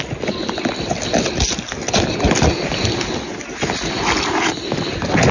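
Footsteps of a person walking through bush, an irregular run of crunching steps on leaf litter and twigs.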